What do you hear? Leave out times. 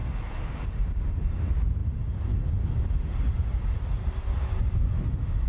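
Boeing 767-300 airliner's twin General Electric CF6 turbofan engines running at taxi power as it taxis past, a steady rumble with a thin high whine.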